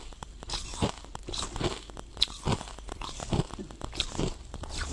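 Chewing and crunching frozen crushed ice in the mouth, many short irregular cracks and crunches.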